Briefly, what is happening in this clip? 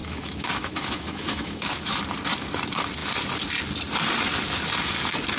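Plastic courier packaging and bubble wrap being handled and pulled apart: crinkling, rustling and tearing, with many sharp clicks and crackles.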